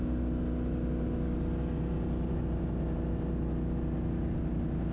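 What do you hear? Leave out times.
Donzi 18 speedboat's NASCAR-built V8 engine running steadily under way, its pitch holding level and shifting slightly a couple of times.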